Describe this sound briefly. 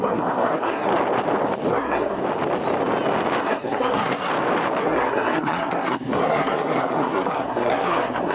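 Wind buffeting the microphone over the steady wash of breaking surf in shallow sea water.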